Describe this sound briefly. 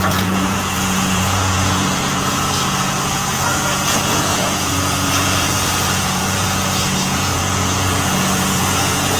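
Tracked dredging excavator's diesel engine running steadily as it works.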